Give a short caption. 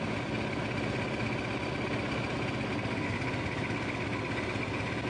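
Sand barge's engine and unloading machinery running steadily: an unchanging drone with several fixed tones in it.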